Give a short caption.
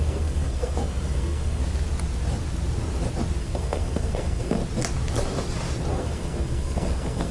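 Knox Galileo fountain pen's oblique double broad nib writing on paper: faint, short scratching strokes as letters are formed.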